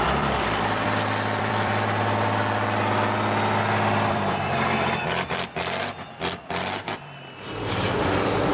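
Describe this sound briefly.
Heavy diesel engines of off-road trial trucks running hard under load on a steep climb, pouring black smoke.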